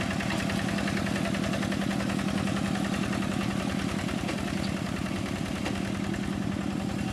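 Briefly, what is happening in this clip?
Quick G1000 two-wheel hand tractor's single-cylinder diesel engine running steadily under load as it tills flooded paddy mud, with a fast, even beat of firing strokes.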